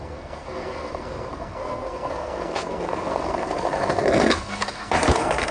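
Skateboard wheels rolling on concrete, growing steadily louder, then two loud sudden crashes about four and five seconds in as the skater comes down a stair set and falls.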